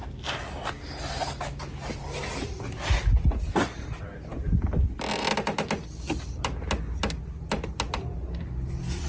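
Scattered light clicks and taps from small metal parts being handled in an engine bay, with a quick cluster of them in the second half.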